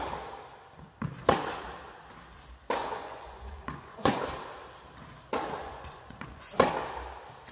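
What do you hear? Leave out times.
Tennis ball struck by rackets and bouncing on an indoor court in a steady baseline rally.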